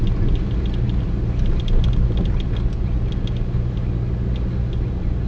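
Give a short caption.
Steady low drone of a car's engine and tyres on a wet road, heard from inside the cabin, with scattered bursts of light ticking.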